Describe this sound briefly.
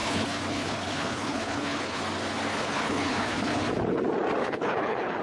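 Bass boat running at speed: the outboard motor's steady drone under loud wind and water rush.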